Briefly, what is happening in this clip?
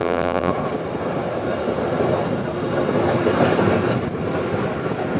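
Rorschach–Heiden standard-gauge cogwheel train running along the line, heard from on board: a steady running noise of wheels on the rails, with a few faint clicks.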